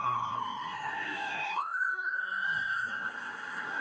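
Police car siren wailing: the tone slides slowly down, sweeps sharply back up just under two seconds in, then holds high and begins another slow fall.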